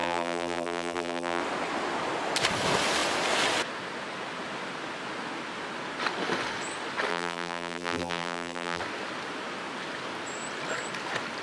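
Shallow river water rushing steadily over stones. A louder burst of noise comes about two and a half seconds in and lasts about a second, and a few faint splashes follow later.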